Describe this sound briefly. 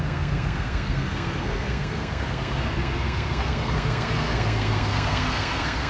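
Road traffic noise: a steady low engine rumble from vehicles passing close by, over a continuous road hiss.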